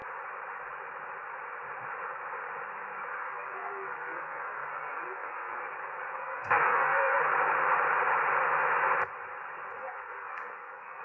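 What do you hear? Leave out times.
Shortwave receiver hiss from an Icom IC-R71E tuned to an empty stretch of the 20 m band, heard through a bhi NEIM1031 DSP noise-cancelling unit. It is a steady rushing static with no one transmitting.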